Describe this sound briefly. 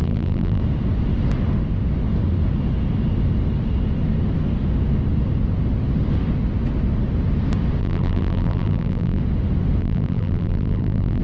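Shinkansen bullet train running at speed: a steady low rumble with a faint, constant high whine and a few light clicks.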